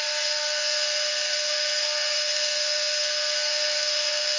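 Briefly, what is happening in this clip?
Vertical milling machine running an end mill through a quarter-inch 4140 alloy steel rod, cutting one flat of a hex.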